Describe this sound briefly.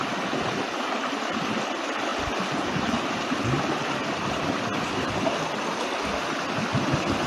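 Shallow stony creek babbling steadily as it runs over a low step of rocks.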